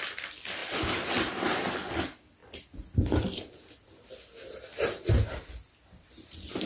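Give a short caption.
Plastic packaging (air pillows and bubble wrap) crinkling and rustling as a boxed figure is pulled from its shipping carton.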